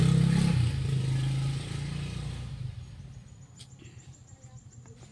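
A motor vehicle's engine passes close by, loudest about half a second in, then fades away over the next two seconds. Afterwards only faint clicks remain.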